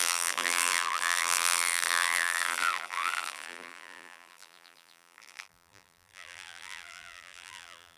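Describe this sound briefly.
Traxxas Summit RC truck's brushed 775 electric motor and geared drivetrain whining in bursts, the pitch rising and falling with the throttle as the truck works up a steep dirt slope.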